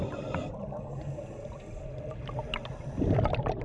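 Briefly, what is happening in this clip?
Scuba regulator exhaust bubbles gurgling and rushing in long surges, heard underwater, over a steady hum.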